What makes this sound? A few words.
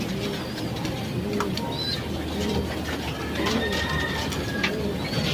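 pigeon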